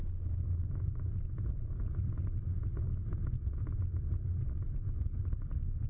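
Cessna T206's turbocharged six-cylinder engine and propeller running steadily at low power on the landing roll-out, a deep rumble, with wind buffeting the microphone.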